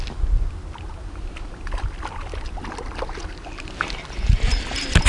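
Light spinning rod and reel being handled: faint small clicks and rustling over a low rumble, then one sharp knock about five seconds in.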